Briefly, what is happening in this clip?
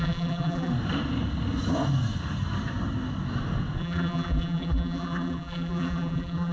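Motorcycle engines running and revving in a passing ride, their pitch rising and falling again and again.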